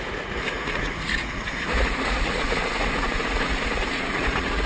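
Motorboat running, its engine a faint steady hum under a rush of water and wind noise that swells about two seconds in; one sharp knock near the end.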